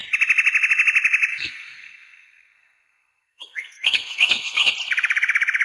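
A songbird singing two phrases, each with quick notes and a fast trill, trailing off in a long echoing fade, with a pause of about a second between them.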